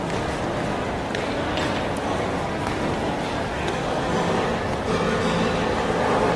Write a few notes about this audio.
some minutes later... slightly different position